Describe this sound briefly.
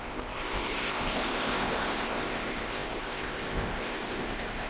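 Sea surf: small waves breaking and washing over flat shore rocks, a steady rush that swells and eases as each wave comes in.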